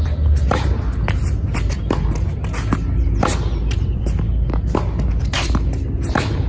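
Tennis rally on a hard court: racket strings striking the ball, with three loud hits from the near player about every three seconds and fainter ball bounces and return hits from the far end between them.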